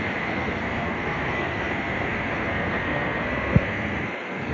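Steady roar of rushing water from a waterfall in heavy rain, with one sharp click a little before the end.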